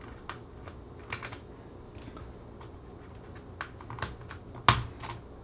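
Irregular light clicks and taps of a hand and fingers on a laptop's plastic bottom case, with the sharpest click about four and a half seconds in, over a faint steady hum.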